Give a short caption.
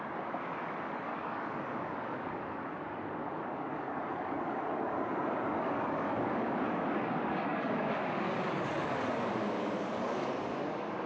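Jet airliner engines, loud and steady: first a Thomas Cook Airbus A330 on the runway with a faint whine over its engine noise.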